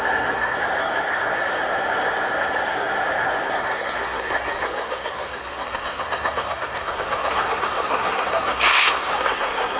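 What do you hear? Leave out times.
CSX diesel-electric locomotive running with a steady high whine.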